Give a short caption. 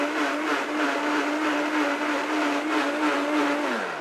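Blendtec blender motor running while it purees a hot liquid, started at low speed.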